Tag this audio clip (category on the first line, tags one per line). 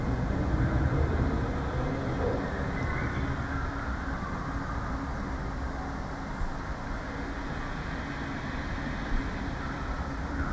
Soundscapes > Nature
data-to-sound
nature
alice-holt-forest
sound-installation